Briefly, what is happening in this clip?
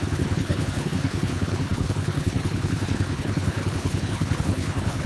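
An engine idling steadily: a low, even hum with a fast, regular pulse, over a steady hiss.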